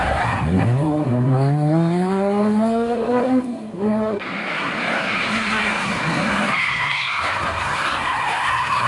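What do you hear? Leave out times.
Rally cars at full speed on a tarmac stage, one after another. Their engines climb hard in pitch and drop back again and again with gear changes and braking, with tyre squeal through the corners.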